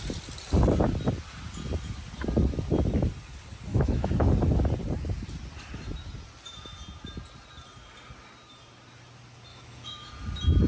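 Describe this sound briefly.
Wind buffeting the microphone in several strong gusts.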